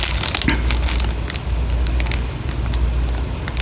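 Plastic bag crinkling as a bagged SATA cable is handled: scattered short crackles, busiest in the first second and then sparse.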